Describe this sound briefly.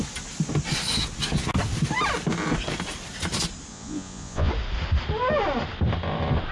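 Foam packing wrap and a cardboard box rustling and crinkling as a hard plastic motorcycle saddlebag is unpacked.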